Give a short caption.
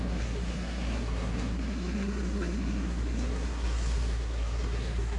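Diesel engine of a compact tracked excavator running steadily as it digs out a beaver dam, with muddy water churning and splashing around the bucket and pouring through the breach.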